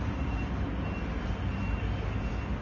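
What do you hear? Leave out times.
Steady low rumble of road traffic.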